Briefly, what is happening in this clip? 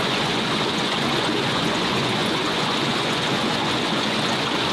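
A shallow, rocky forest stream flowing and trickling over stones: a steady, even rush of water that does not change.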